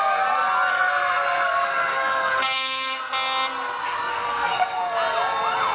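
Several emergency-vehicle sirens from parading fire engines and an ambulance wail together, their pitches sliding up and down and overlapping. About two and a half seconds in, a truck air horn blasts twice, one right after the other.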